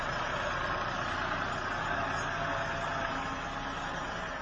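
Ford farm tractor's engine running steadily under heavy load as it hauls an overloaded trailer, a dense, even drone.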